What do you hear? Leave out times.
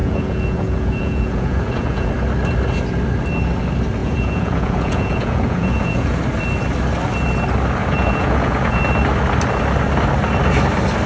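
Compact tracked excavator running and travelling on its tracks, its diesel engine humming steadily while the travel alarm beeps repeatedly.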